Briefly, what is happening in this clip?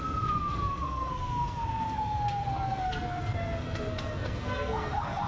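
Ambulance siren wailing in a busy street.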